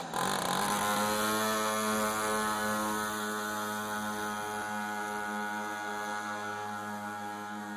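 Pocket bike's small two-stroke engine running at a steady, buzzing pitch as the mini motorcycle pulls away, growing gradually fainter as it rides off. A couple of sharp clicks come just before the engine note settles in.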